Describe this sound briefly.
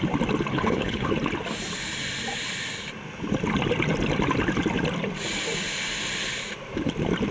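Scuba diver breathing through an open-circuit regulator underwater: a hiss on each inhalation.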